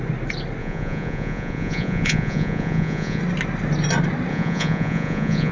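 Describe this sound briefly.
Scattered light metallic clicks and clinks of a ring spanner and screwdriver knocking against a diesel engine's rocker arms and tappet adjusting screws as the valve clearances are set.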